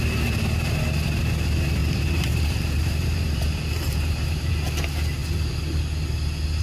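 Steady low rumble of a running motor, with a thin, high steady whine that fades about halfway through and a few faint clicks.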